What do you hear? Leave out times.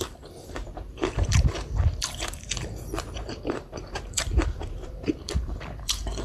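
Close-miked eating of a pecel lele meal of fried catfish, rice and raw vegetables: chewing with many irregular sharp crunches and a few louder bites.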